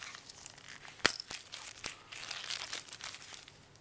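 Thin clear plastic packaging crinkling as the bagged phone data cable is handled, in irregular rustling crackles, with one sharp click about a second in.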